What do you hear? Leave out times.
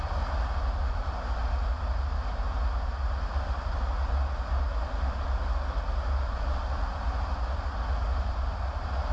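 Car driving at road speed, heard from inside the cabin: steady tyre and road noise over a low, even rumble.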